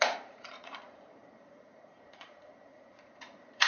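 Handling noise from the white plastic casing of a Retekess TR606 cassette player radio being turned over in the hands: a few sharp clicks and knocks, the loudest just after the start and another near the end.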